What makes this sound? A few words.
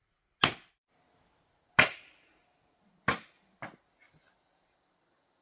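tool strikes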